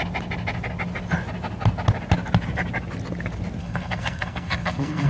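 A dog panting fast and close. Four sharp clicks come about two seconds in.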